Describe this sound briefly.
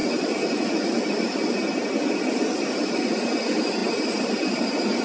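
Three-head CNC router at work, its spindle running and bit cutting a fibreboard panel: a steady machine noise with a faint high whine.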